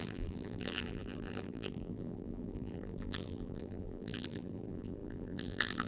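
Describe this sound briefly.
Close-miked eating of boiled seafood: shells cracked and pulled apart by hand and bitten open.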